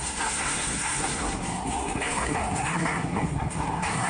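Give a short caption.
Diesel-hauled passenger train passing close by.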